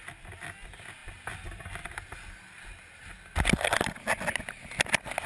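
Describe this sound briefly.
Wind rumble and knocking on a helmet-mounted GoPro Hero 2 as its wearer jogs onto a football field.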